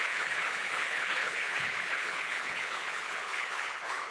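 Audience applauding steadily.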